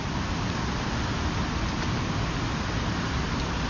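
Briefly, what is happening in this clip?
Steady rush of water churning through a spillway.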